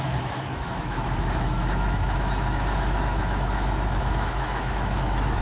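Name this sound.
scraper engine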